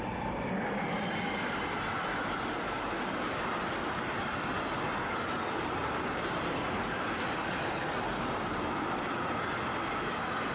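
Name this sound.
freight train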